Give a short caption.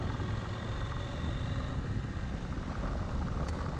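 Dual-sport adventure motorcycle underway, its engine running under a steady, loud rush of wind and road noise.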